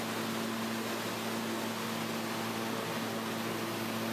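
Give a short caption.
R68A subway train standing at the platform, its on-board equipment giving off a steady drone with several fixed hum tones over a rushing hiss.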